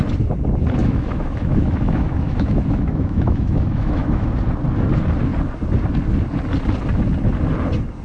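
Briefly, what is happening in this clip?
Wind buffeting a GoPro Max action camera's microphone as a mountain bike rides fast down a dirt trail: a loud, steady low rumble with many small clicks and knocks from the bike rattling over the ground.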